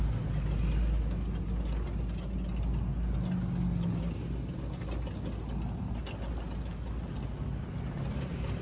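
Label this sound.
traffic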